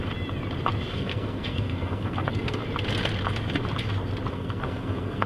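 Car rolling slowly along a gravel road: a steady low rumble of the tyres and road, with scattered crunching clicks of loose stones under the tyres.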